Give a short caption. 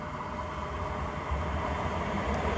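Croydon Tramlink tram passing close by on the adjacent track.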